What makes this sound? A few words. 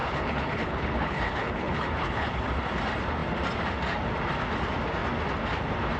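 freight train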